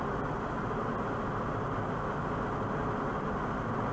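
Steady background noise, a low hum with hiss, holding at an even level with no speech.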